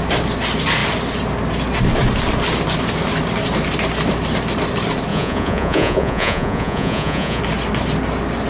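Wire whisk beating egg yolks into a thick creamed butter and powdered-sugar mixture in a stainless steel bowl. The wires scrape and click rapidly against the metal, with a few louder knocks about two seconds in and twice around six seconds in.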